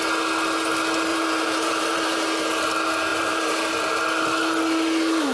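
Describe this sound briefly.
A homemade PVC-pipe vacuum cleaner's 775 12-volt DC motor and fan are switched on and run with a steady high whine and rushing air.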